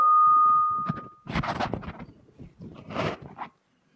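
Microphone feedback: a loud, steady high-pitched squeal from the lapel mic and sound system that cuts off suddenly about one and a half seconds in. Two short bursts of noise follow.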